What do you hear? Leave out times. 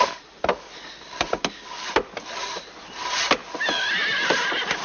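Logs being chopped and sawn by hand: irregular sharp knocks and scraping strokes of tools on wood.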